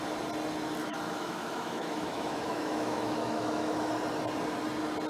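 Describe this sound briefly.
Hoover Turbopower 4000 upright vacuum, fitted with a CWP H701 soft-nylon brush roll and a retrofit 20-blade fan on its 7-amp motor, running on carpet. It gives a steady motor hum over a rush of air.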